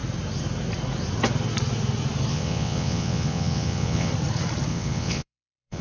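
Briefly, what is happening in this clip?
Outdoor ambience with a steady high insect drone and a few short, high, falling chirps.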